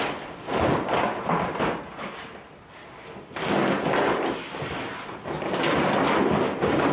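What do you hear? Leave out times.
A roll of tar paper being handled and unrolled along a wooden wall: the stiff paper rustles in irregular bursts.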